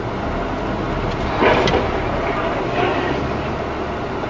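Car engine and road noise heard from inside the cabin, a steady low hum, with one brief sharp sound about one and a half seconds in.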